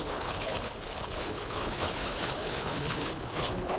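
Clear plastic wrapping crinkling and rustling steadily as it is handled and unwrapped from a camera lens.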